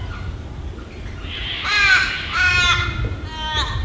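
A crow cawing three times in quick succession, each call sliding down in pitch, the first the loudest and the last near the end.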